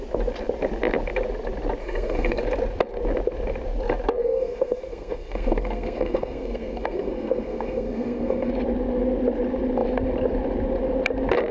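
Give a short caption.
Bicycle rolling along a paved road: a steady, muffled whir with a faint tone that climbs slowly in pitch.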